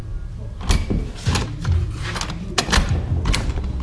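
Footsteps and knocks from the camera being carried while walking: a string of sharp knocks roughly two a second over a low rumble.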